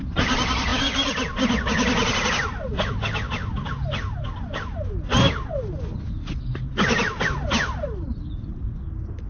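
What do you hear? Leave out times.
Handheld leaf blower fired in short bursts.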